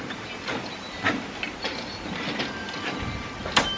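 Metal legs and frame of a folding camp kitchen clanking and clicking as they are handled and fitted: several sharp knocks with brief metallic ringing, the loudest near the end.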